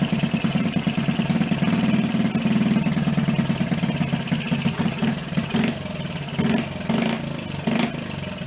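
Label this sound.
motorcycle engine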